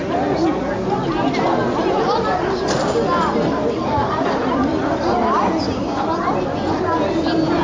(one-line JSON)
{"title": "Le Bourg, Loubejac, France - Market, bells at 7 pm.", "date": "2022-08-18 18:58:00", "description": "Marché des producteurs, cloches de 19h00.\nTech Note : Sony PCM-M10 internal microphones.", "latitude": "44.59", "longitude": "1.09", "altitude": "269", "timezone": "Europe/Paris"}